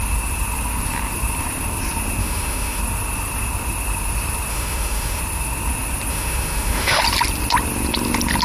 HluboÄepy Lake at night. 5 min. walk from the railway bridge. Two swans are begging for a piece of bread and hissing to threaten me. Crickets and cicades chirping as if we are somewhere in The Carpatian Mountains. The 18 meter deep little lake created in 1907 strong watersource in the stone quarry. One of the best places in Prague for swimming.
Prague-Prague, Czech Republic, 28 August 2008